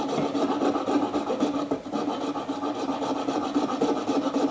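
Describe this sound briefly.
Coping saw cutting by hand through deer antler in quick, continuous back-and-forth strokes.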